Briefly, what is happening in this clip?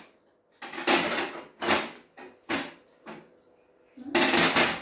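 Metal pan supports of a gas hob being lifted off and set down, clanking against the hob in a series of separate knocks.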